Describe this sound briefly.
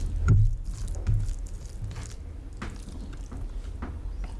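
Close-miked eating sounds of someone eating rice with her fingers.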